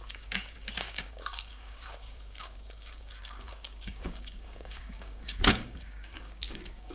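Eating by hand, chowmein noodles and fried chicken: scattered short wet smacks and chewing clicks, with one louder sharp knock about five and a half seconds in.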